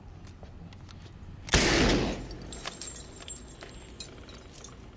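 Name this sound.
gunshot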